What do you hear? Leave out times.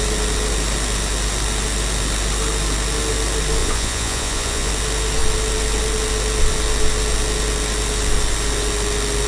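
Steady drone of a car's cabin as picked up by a dashcam, with a low rumble and one hum-like tone that drifts slowly up and down in pitch over a fixed electrical whine.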